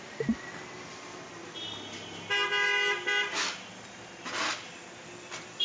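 Vehicle horns honking in street traffic: a short high toot, then a loud honk broken into two blasts, and another short high toot near the end, over a steady street din. Two short hissing rushes follow the loud honk.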